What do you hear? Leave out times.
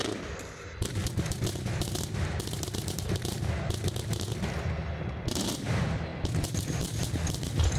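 Daytime fireworks shells bursting.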